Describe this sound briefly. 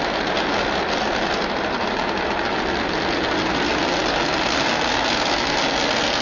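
Starship SN9's three Raptor rocket engines firing during ascent.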